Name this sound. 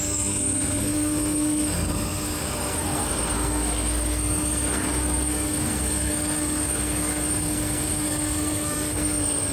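CNC router spindle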